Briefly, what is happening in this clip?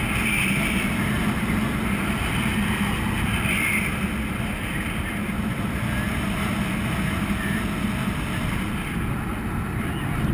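Airflow rushing steadily over the microphone of a camera on a paraglider in flight.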